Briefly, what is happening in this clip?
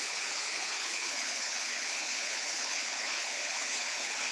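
Hand-held LPG gas torch burning with a large open flame, a loud, steady hiss that does not change, as it heats a copper boiler end toward red heat for silver soldering.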